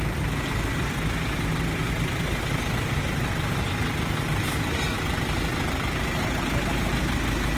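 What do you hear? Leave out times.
Hyundai Mighty 2018 truck's diesel engine idling steadily.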